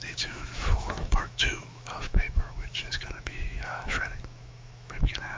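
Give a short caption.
A man whispering close to the microphone.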